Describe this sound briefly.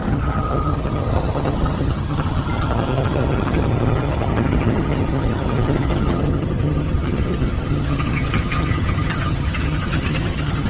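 Driving noise from a GMC Safari van towing a heavily loaded trailer: wind on the microphone, tyre and road noise, and scattered knocks and rattles.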